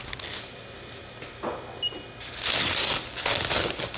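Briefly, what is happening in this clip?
Kraft paper sack being ripped open along its stitched top.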